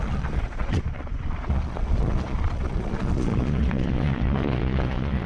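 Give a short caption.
Mountain bike descending a rocky dirt singletrack, heard close up through an action camera: a continuous rumble of tyres on stones and wind on the microphone, full of small rattles and knocks.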